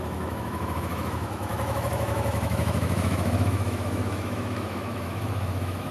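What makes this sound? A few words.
motorcycle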